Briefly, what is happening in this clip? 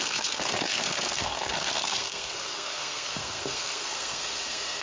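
Onion and garlic sizzling in butter in a hot Cookeo multicooker pot.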